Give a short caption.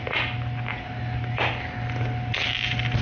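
Small plastic toys tapping and clicking on a wooden floor as they are handled: scattered single knocks.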